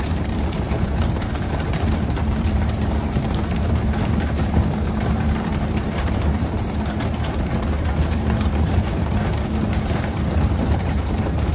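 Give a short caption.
Steady low engine hum under a constant hiss of splashing water spray.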